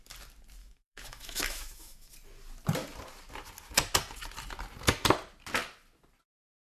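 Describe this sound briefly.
Foil trading-card packs crinkling as they are handled and stacked, with a few sharp clicks.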